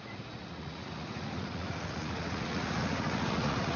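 A road vehicle passing close by, its engine and tyre noise growing steadily louder.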